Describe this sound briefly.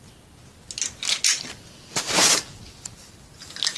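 Plastic candy wrappers and packaging crinkling and rustling in the hands, in short irregular bursts, mixed with knocks of the phone being handled.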